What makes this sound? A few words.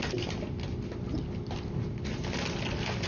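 snack wrapper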